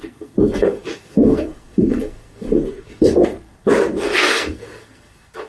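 A run of dull knocks, about one every two-thirds of a second, with a longer scraping or rubbing noise about three and a half seconds in.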